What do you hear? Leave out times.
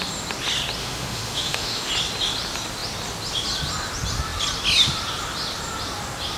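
Small wild birds chirping and calling, many short calls scattered throughout, over a steady outdoor background.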